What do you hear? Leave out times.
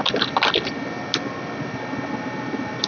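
Computer keyboard being typed on in short runs.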